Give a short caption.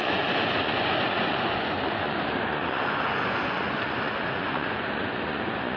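Flash-flood mudflow of grey mud and stones rushing down a rocky gorge channel: a steady rushing noise that does not let up.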